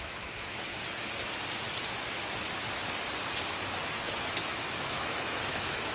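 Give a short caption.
Tall waterfall spilling down a rock cliff: a steady hiss of falling water.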